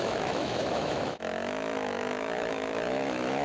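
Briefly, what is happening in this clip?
Off-road racing motorcycle engine revving hard, its pitch rising and falling as the rider rides the throttle. Wind and dirt noise are heard on the helmet-mounted microphone.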